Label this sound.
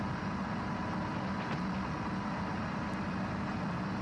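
diesel engine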